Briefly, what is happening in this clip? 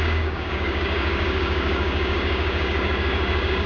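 Leopard 1 tank's MTU V10 multi-fuel diesel being started.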